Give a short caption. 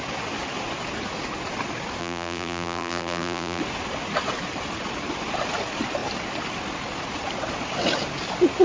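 Rocky stream flowing steadily, with splashes from someone wading through it and working in the water by hand.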